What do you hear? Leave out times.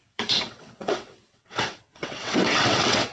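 Cardboard packaging being handled and opened by hand: irregular rustling and scraping of cardboard with short taps and clicks as the insert is slid out of the box.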